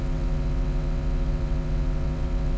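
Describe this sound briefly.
Steady electrical mains hum with a stack of overtones, picked up in the recording.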